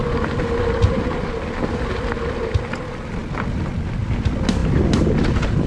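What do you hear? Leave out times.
Specialized Turbo Levo Comp e-mountain bike rolling along a gravel dirt trail: steady tyre and wind noise with scattered clicks and rattles from stones and the bike.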